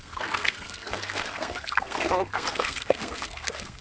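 Shallow river water splashing and lapping as a child wades barefoot through it, over a low steady rumble. A child's short "op" about two seconds in.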